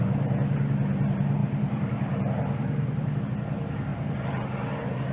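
Motorcycle engine running steadily at a low pitch, slowly fading as it rides away along the road.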